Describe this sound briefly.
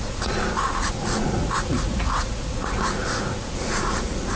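Fineliner pen drawing on paper: faint, short strokes of the tip across the sheet, coming in quick runs with brief pauses between them.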